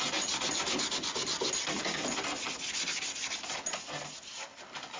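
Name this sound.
scuff pad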